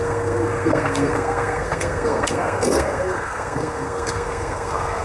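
Close-up eating sounds: a slurp from a spoon of soup just after the start, mouth clicks and lip smacks while chewing, and another loud mouth sound about two and a half seconds in, over a faint steady hum.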